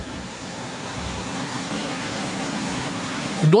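Steady hiss of room noise with a faint low hum during a pause in a lecture; a man's voice resumes near the end.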